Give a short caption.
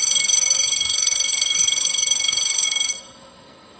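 Electric level-crossing bell ringing continuously, warning of an approaching train.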